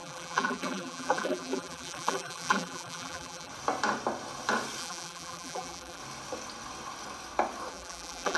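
Ground tomato and onions sizzling in oil in a non-stick kadai, sautéed with a spatula that scrapes and knocks against the pan at irregular moments over a steady sizzle.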